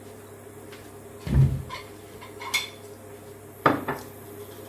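Tableware clattering at a meal: a dull thump about one and a half seconds in, then three short, sharp clinks of chopsticks and dishes.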